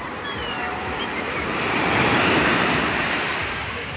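Small sea waves breaking and washing over the shallows, swelling to a louder wash about two seconds in. Faint distant voices of bathers can be heard near the start.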